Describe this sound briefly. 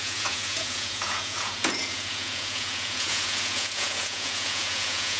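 Pork, carrot, green pepper and onion sizzling in oil in a frying pan, a steady hiss.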